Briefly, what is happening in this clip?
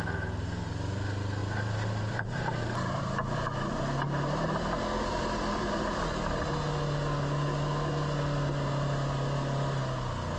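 Kawasaki Teryx KRX 1000 side-by-side's parallel-twin engine running under way on the trail, its pitch rising and falling again and again as the throttle is worked.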